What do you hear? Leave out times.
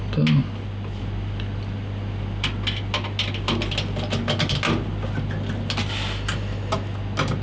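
Hand screwdriver driving the power supply's mounting screws into a metal PC case, in runs of quick small clicks with a few light knocks.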